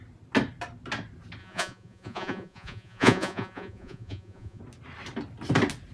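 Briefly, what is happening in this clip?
Irregular knocks, clicks and rustling of a single-serve coffee maker, a record player and their power cords being lifted, set down and plugged in on a wooden dresser.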